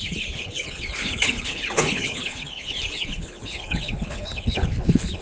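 Month-old Pama chicks peeping: a rapid, continuous run of short, high, falling peeps. A few handling knocks and low rustling sit under them, loudest near the end.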